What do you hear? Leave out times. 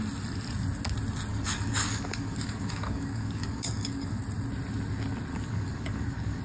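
Plastic instant-noodle packet (Samyang Buldak Light) crinkling and tearing open in two spells. After a short pause comes a long steady rushing noise while the noodle block cooks in a pot of water.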